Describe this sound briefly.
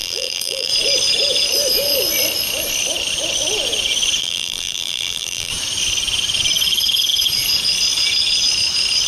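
Night-time chorus of calling insects or frogs.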